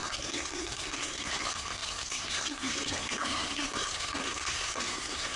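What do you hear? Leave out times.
Potato cubes sizzling and crackling in hot oil in a metal wok, stirred with a metal ladle, with several sharp clicks and pops.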